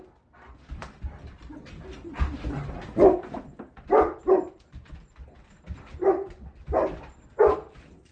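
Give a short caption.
Dogs barking repeatedly in play.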